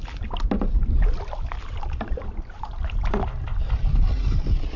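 A scrub brush working algae off the bottom of a sailboat's hull at the waterline: water sloshing and scattered knocks over a heavy low rumble, which cuts off suddenly at the end.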